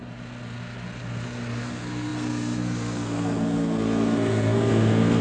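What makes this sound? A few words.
car engine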